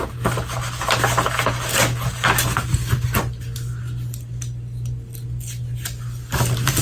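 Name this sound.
paper handling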